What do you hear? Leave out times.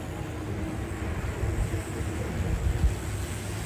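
A steady stream of road bicycles passing close by, their tyres hissing on tarmac, under a low, uneven rumble.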